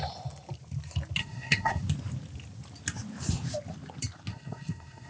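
Three-week-old German shorthaired pointer puppies lapping and chewing puppy mush from a saucer pan: quiet, irregular wet smacking and clicking, with a few faint brief squeaks.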